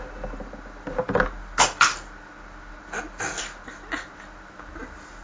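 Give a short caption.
Plastic-handled scissors being pawed by a cat across a wooden tabletop and off the edge: scattered light scrapes and clicks.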